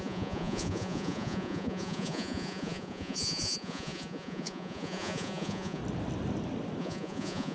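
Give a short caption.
Light handling noise from a spinning rod and reel.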